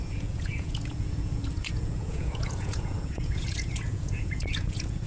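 Hands groping through shallow muddy water and wet leaves, with irregular small splashes, drips and squelches.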